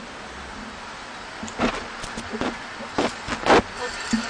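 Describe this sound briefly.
Steady background hiss of the International Space Station cabin.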